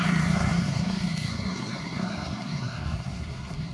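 A small motor scooter's engine running as it passes and moves away, its steady low hum fading over about three seconds.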